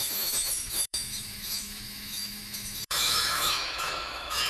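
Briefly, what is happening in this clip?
Handheld circular saw making a series of half-inch-deep cuts across a wooden beam to clear out a notch. There are two long cuts.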